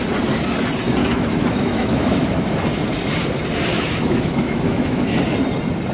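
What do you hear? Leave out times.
Passenger coaches of an Indonesian train rolling past close by: a steady, loud rumble of steel wheels on rail with clattering over the rail joints and a faint wheel squeal at times.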